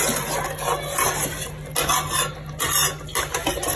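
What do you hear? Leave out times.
A spoon scraping and clinking against a pressure cooker pot as ground masala paste is stirred in it, with several sharp knocks spread through.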